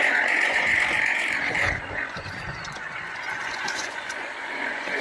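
Small motor of a miniature toy bus whirring as it drives over dirt. The whir eases off about one and a half seconds in and swells again near the end, a noise taken as a sign that something is wrong with the bus.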